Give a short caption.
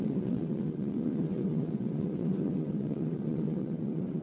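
Airbus A319's CFM56 jet engines and airframe heard from inside the cabin during landing. A steady hum on short final.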